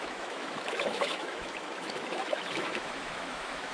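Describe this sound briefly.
River water flowing steadily.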